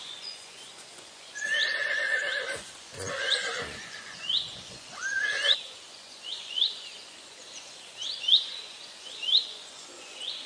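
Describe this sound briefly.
Recorded wild-animal sounds.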